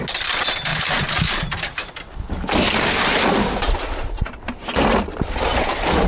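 Scrap copper tubing clattering and clinking as it is handled and dropped into plastic buckets, with a burst of clatter about two and a half seconds in and the thud of a loaded bucket being set down in a snowy pickup bed.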